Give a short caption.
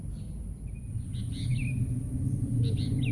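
Small birds chirping in quick, repeated short calls over a steady high-pitched tone.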